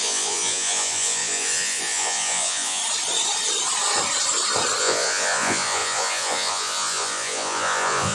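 Steady rushing hiss of a small waterfall, thin streams splashing down a rock face into a pool, with a few soft low thumps in the second half.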